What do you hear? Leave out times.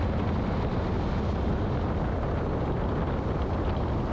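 Cruiser motorcycle engine running at road speed, with wind rushing over the camera microphone.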